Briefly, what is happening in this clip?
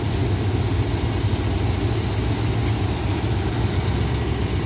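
GE diesel-electric locomotive running close by.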